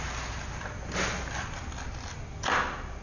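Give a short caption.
Plastic blister packaging of a children's toothbrush crackling as it is picked at by hand.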